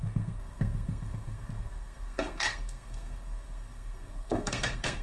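Craft handling sounds: a wood-mounted rubber stamp and a small plastic ink pad being tapped together and pressed onto paper on a tabletop. Soft rubbing at first, then a couple of sharp clicks about two and a half seconds in and a quick run of clicks and knocks near the end.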